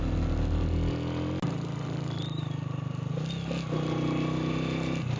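Motorcycle engine running while riding, a steady engine note that shifts slightly in pitch a few times. A single short knock comes just under one and a half seconds in.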